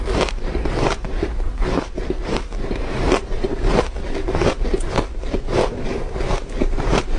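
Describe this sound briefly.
Close-up crunching and crackling of refrozen shaved ice being bitten and chewed, a rapid, continuous stream of crisp cracks, over a faint steady hum.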